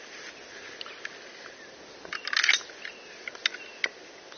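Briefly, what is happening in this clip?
Scattered light metallic clicks from an M1 Carbine being handled and a round being loaded into it by hand.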